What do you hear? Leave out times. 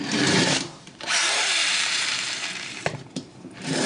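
Dino Sparkers Strafe toy pulled back and forth along a table.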